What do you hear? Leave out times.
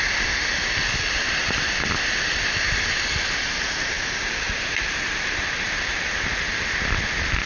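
A shallow, rocky river running over small cascades, a steady hiss of flowing water. Low rumbles of wind on the microphone come and go, and there are a few faint short clicks.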